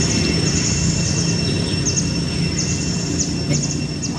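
Outdoor ambience: a steady high insect drone, with many short, quick, high chirps of small birds over a low background rumble.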